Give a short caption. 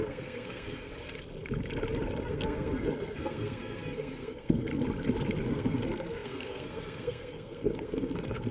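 Scuba diver breathing through a regulator underwater.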